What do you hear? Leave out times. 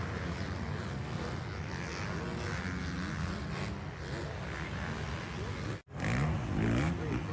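Many motocross dirt bikes racing on the track together, their engines revving and buzzing over one another.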